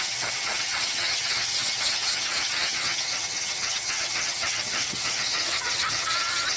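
Pet grooming blow dryer blasting a steady, loud hiss of air from its hose nozzle into a wet golden retriever's coat.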